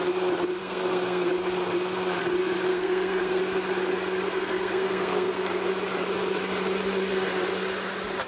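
Electric countertop blender running at a steady speed, puréeing a liquid curry sauce of mango, coconut, spices and tomato paste thinned with a little water: an even motor hum under a rushing whir.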